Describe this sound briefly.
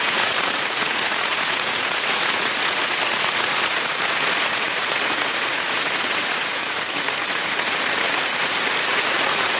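Steady monsoon rain falling on a concrete courtyard, an even hiss of raindrops that holds at the same level throughout.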